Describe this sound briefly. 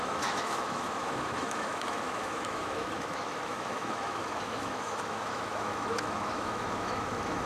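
A river cruise boat's engine running steadily under way, heard from inside the cabin, its low hum swelling and easing a few times.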